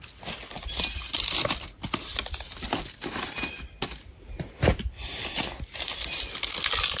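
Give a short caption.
Dry birch bark being torn into strips and crumpled by hand: a run of irregular papery rips and crackles.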